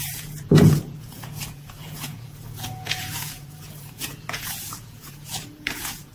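Hands kneading soft, risen yeast dough in a plastic bowl: soft squishing and rustling as the dough is pressed and folded, with one louder thump about half a second in.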